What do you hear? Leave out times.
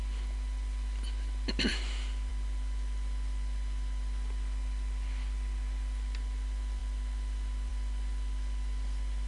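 Steady low electrical hum.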